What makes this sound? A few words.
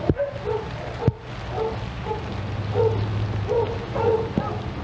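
dog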